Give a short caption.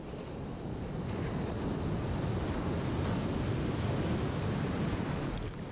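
Shallow surf washing and foaming around the wader, mixed with wind buffeting the microphone; the wash swells and eases in long surges.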